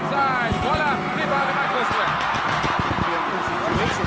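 Live basketball game sound in an arena: short high squeaks, strongest in the first second, and the thuds of the ball bouncing on the court, over the steady din of a large crowd.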